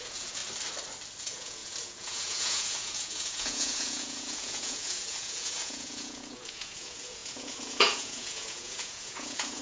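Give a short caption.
Sausages sizzling on the hot ribbed plate of a Zelmer 40Z011 electric grill, a steady spitting hiss. A few sharp knocks and clicks cut through it.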